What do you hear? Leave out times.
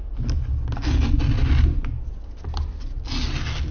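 Chopsticks clicking and scraping against bowls as noodles are stirred and lifted, with knocks and thumps of the bowls on the table.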